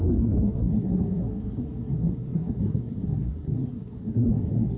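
Thunder: a sudden clap right at the start that rolls on as a long, low rumble, swelling again near the end.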